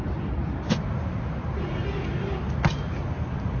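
A volleyball bounced once on the hard court, then the sharp slap of a hand striking it on an overhead serve just before three seconds in, the loudest sound, over a steady low rumble.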